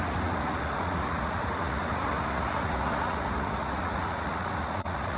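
Steady, even rush of distant highway traffic.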